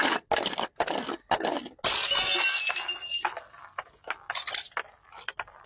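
Glass mason jar full of small beads tumbling down concrete steps, knocking on the steps about every half second, then shattering about one and a half seconds in with a long ringing crash. Scattered beads and shards patter and click across the steps afterwards.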